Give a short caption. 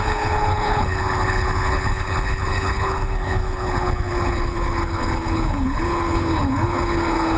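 Sport motorcycle engine at speed on a race track, heard through an onboard camera.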